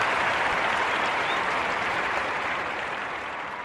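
Applause, fading out steadily.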